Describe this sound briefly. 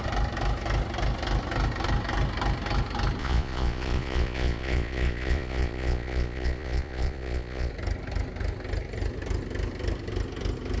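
Mahindra 475 DI tractor's four-cylinder diesel engine running steadily at idle, with an even, regular pulsing beat.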